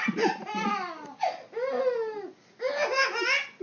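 Baby laughing and squealing in three high-pitched bursts, the pitch arching up and down within each.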